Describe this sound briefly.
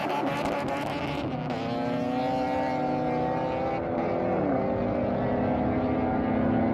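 A Dodge Challenger and an older sedan launching from a standing start in a street drag race and accelerating away, engines revving hard with a loud rush of noise just after the launch.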